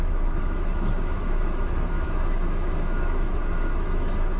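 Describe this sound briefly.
Cabin noise inside a London double-decker bus driving.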